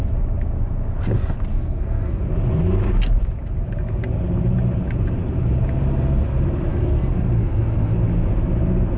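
Car driving, heard from inside the cabin: a steady low rumble of engine and road noise. About two and a half seconds in, the engine note rises briefly as the car accelerates. A couple of sharp clicks come before and during the rise.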